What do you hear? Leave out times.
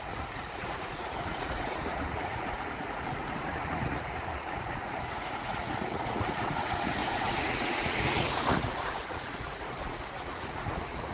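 Small sea waves breaking and washing through the shallows, with wind rumbling on the microphone.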